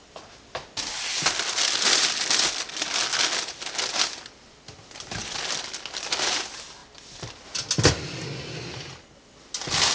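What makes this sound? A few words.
toaster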